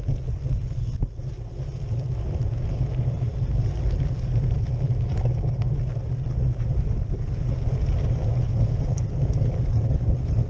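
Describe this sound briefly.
Wind noise on the microphone mixed with the tyre rumble and vibration of a cyclocross bike ridden fast over a gravel and dirt path: a steady, loud low rumble.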